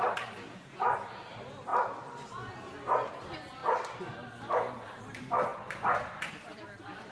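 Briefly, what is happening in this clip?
A dog barking repeatedly while running an agility course.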